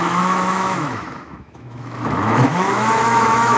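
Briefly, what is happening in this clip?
High-speed countertop blender running a timed program on a thick fruit smoothie with ice.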